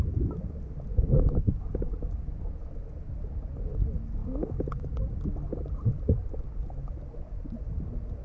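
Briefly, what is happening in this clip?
Water sloshing and gurgling around a camera held underwater: a muffled low rumble that swells irregularly.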